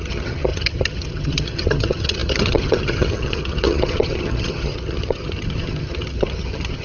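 Mountain bike rolling over a rough, cracked concrete road: irregular sharp clicks and rattles from the bike over a steady low rumble.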